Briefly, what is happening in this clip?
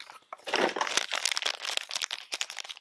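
Anti-static bag crinkling and rustling in the hands as a circuit board is slid out of it.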